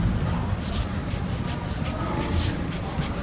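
Marker pen scratching faintly on paper in a quick run of short strokes, drawing tick marks along graph axes.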